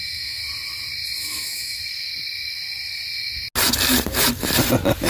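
Insects calling in a steady high drone. About three and a half seconds in, the sound cuts off and a hand saw starts cutting through wood in quick, repeated strokes.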